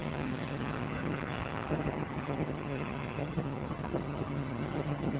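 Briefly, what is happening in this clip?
City road traffic heard from a moving vehicle.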